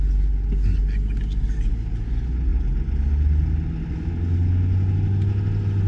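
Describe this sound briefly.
Ford Super Duty truck's engine heard from inside the cab while driving slowly.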